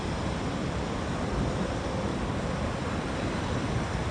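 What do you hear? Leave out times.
Steady rumble of city traffic.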